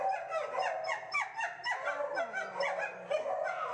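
Many kennelled dogs barking and yelping at once: short overlapping calls, several a second, without a break. One lower, drawn-out call comes a little past the middle.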